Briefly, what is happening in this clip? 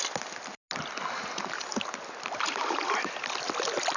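Rain pattering on a river's surface as countless small drops over the steady wash of flowing water.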